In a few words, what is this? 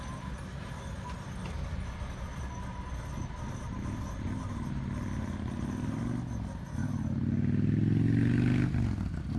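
diesel locomotive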